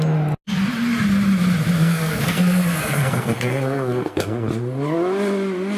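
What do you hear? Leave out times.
Ford Escort Mk2 rally car driven hard through a bend.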